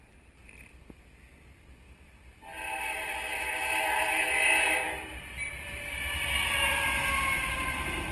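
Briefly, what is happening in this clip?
Freight train diesel locomotive horn sounding for a grade crossing.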